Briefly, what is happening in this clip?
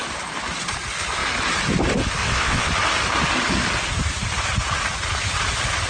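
Wind buffeting the microphone with a steady low rumble, over the hiss and scrape of skis sliding on snow.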